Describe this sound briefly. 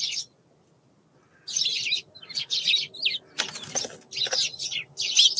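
Wild songbirds calling at a feeder: rapid clusters of short, high chirps.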